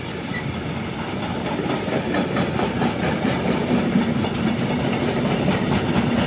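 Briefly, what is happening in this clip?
Freight train wagons rolling past close by, a steady rumble with rapid wheel clatter over the rail joints.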